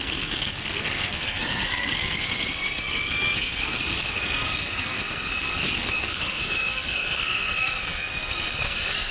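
Fire engine running on an emergency response, its siren rising in pitch over about two seconds and then holding a steady high tone. Under it are heavy wind buffeting on the outside-mounted microphone and the noise of the engine and the road.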